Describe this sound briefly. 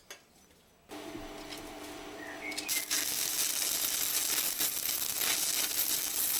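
Irregular hammer strikes and clanking of small steel pieces on a metal welding table.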